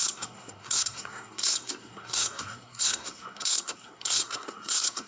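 Ratchet wrench clicking in short, evenly spaced strokes, about one every two-thirds of a second, as it turns the forcing screw of a three-jaw puller. The crankshaft harmonic balancer is nearly drawn off.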